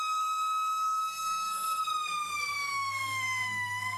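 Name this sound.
fire engine siren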